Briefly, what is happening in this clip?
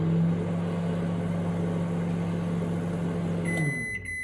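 Panasonic NN-ST46KB Genius Inverter microwave running.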